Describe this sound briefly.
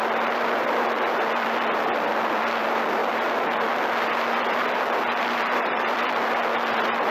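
Radio-controlled model airplane's motor and propeller heard from the onboard camera.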